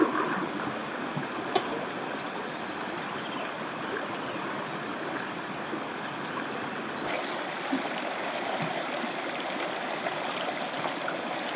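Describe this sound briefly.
A shallow river rushing and splashing over rocks, a steady wash of water.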